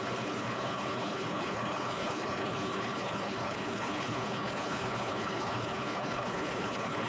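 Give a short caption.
Steady hum and water rush of aquarium pumps and filtration.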